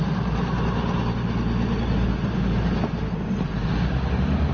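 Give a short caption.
Diesel multiple-unit railcar train passing close by and pulling away, its underfloor diesel engines running with a steady low drone.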